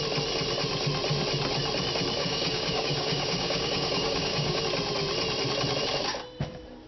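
Singer Fashion Mate 223 sewing machine running steadily, stitching through medium-weight leather belting with a straight stitch. It stops suddenly about six seconds in, followed by a single click.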